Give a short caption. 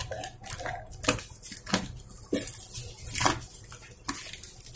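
A cardboard parcel wrapped in packing tape and plastic film being cut open with a utility knife and torn apart by hand. Irregular tearing, scraping and crinkling, with sharp cracks scattered throughout.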